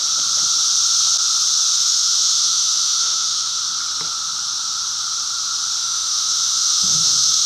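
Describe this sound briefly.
Steady high-pitched insect chorus, a continuous hissing drone that swells and eases slowly, with a few light clicks and knocks from a cup being handled at a plastic water cooler's spigot.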